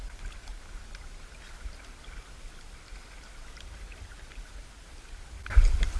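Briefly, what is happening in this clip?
Shallow river current running over a gravel riffle, under a low rumble of wind on the microphone.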